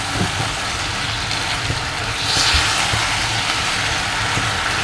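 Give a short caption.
Spiced masala sizzling in a hot non-stick pan as water is poured in and a silicone spatula stirs it.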